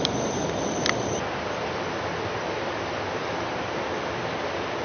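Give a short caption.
Steady rushing of flowing river water.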